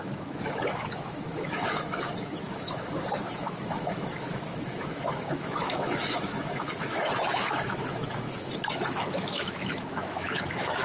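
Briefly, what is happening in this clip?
Shallow seawater splashing as a person wades out toward the shore, short irregular splashes from each step that grow louder as he comes closer.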